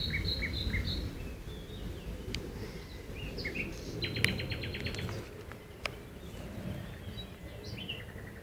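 Several birds chirping and calling, including a quick rapid trill about halfway through, over a steady low rumble, with a few sharp clicks.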